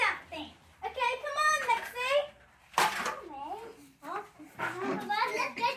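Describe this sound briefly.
Children's high voices talking and calling out in short bursts throughout.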